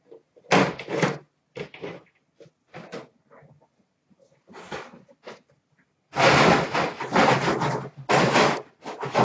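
Metal card-box tins and boxes being picked up and set down on a glass counter: scattered knocks and clunks, then a louder, denser run of clattering and handling noise over the last three seconds.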